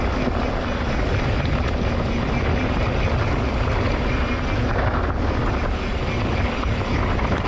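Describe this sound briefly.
Steady rush and low rumble of wind buffeting the camera microphone while riding a mountain bike.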